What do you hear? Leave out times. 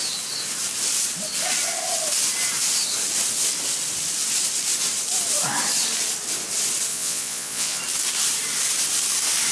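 Dry straw mulch rustling and crackling as it is scooped up and tossed by hand.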